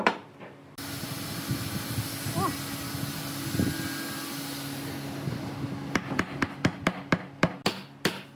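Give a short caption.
A mallet knocking a wooden chair rail and armrest home onto the chair's slatted pine side.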